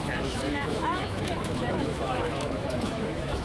Strutton Ground Market has stalls selling a variety of goods and international foods. I recorded this walking the length of the market.
13 June 2017, ~12:00